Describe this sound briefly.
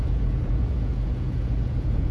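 Car driving, heard from inside the cabin: a steady low rumble of engine and tyres.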